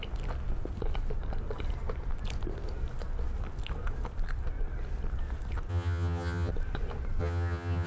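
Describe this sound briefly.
Close-miked eating of cake: biting and chewing, with many short sharp mouth clicks and crunches scattered throughout.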